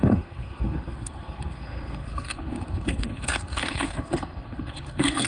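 A cardboard shipping box is handled on a wooden table, with a thump about a third of half a second in. Then come short scraping rasps as the box's perforated zip tear strip is ripped open, with the longest and loudest rip near the end.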